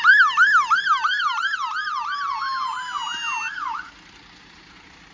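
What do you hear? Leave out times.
Fire engine siren approaching through traffic. It sounds long falling wails.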